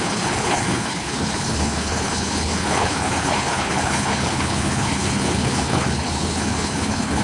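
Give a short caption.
Engines of tree-service trucks running steadily, their speed stepping up and down a few times, with street traffic passing close by.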